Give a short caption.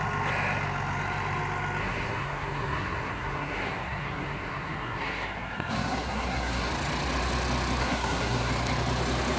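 Massey Ferguson 2620 tractor's diesel engine running steadily while pulling a seedbed cultivator.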